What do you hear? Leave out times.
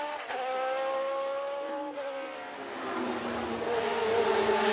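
Judd EV 3.5-litre V8 of a Leyton House March Formula One car revving hard on a hillclimb run. The engine pitch climbs and falls sharply again and again as the gears change up and down, over several separate passes.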